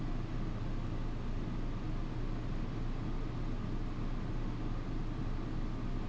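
Steady, loud low machinery hum and rumble, unchanging throughout, of the kind made by a running generator or air-conditioning unit.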